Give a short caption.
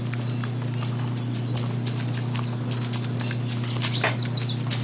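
Hens pecking chicken scratch out of straw: many faint, quick, irregular taps and clicks of beaks striking grain and straw.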